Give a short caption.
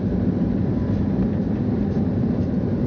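Cabin noise of a Boeing 737 MAX on final approach: the steady rush of its CFM LEAP-1B engines and airflow, with a faint steady whine.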